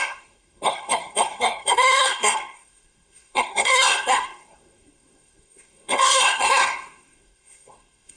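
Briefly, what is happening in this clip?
A hen cackling.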